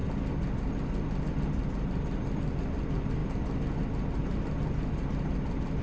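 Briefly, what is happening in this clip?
Scania K360IB bus's DC13 inline-six diesel engine running.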